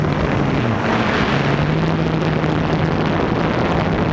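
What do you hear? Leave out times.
Blade 350QX quadcopter's motors and propellers humming steadily in flight, heard from the camera on the drone with wind rushing over its microphone.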